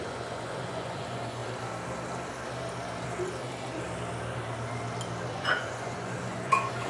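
Steady low hum of a stovetop kitchen as food cooks in an open aluminium pressure cooker, with two sharp metal clinks near the end, a utensil against the pot.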